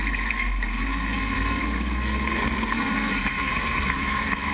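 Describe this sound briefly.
Dune buggy engine running under load while driving over sand, its pitch rising and falling with the throttle.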